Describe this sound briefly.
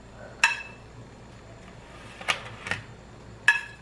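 About twenty sharp metallic taps at an irregular pace, each with a short ring, as chopped cilantro is knocked off a plastic cutting board into a bowl holding a metal spoon.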